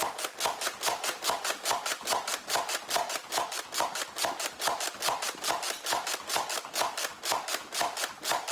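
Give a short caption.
Nerf Rival Hades pump-action, spring-powered blaster slam-firing: the pump is worked rapidly with the trigger held, each stroke ending in a sharp plastic clack as the spring releases a round.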